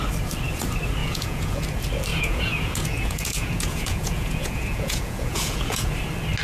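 Scattered light clicks and taps of hard clear plastic card cases being handled while a thick card is fitted into a slider box, with a cluster of sharper clicks about three seconds in and two more near the end.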